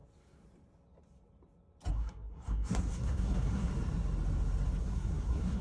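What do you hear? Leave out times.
Robinson R44 Raven II helicopter's fuel-injected six-cylinder Lycoming engine being started: a few switch clicks.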